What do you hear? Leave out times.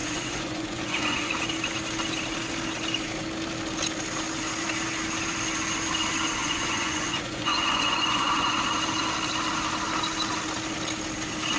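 Metal lathe running with a steady hum while a boring bar cuts an internal taper inside a part spinning in a four-jaw chuck.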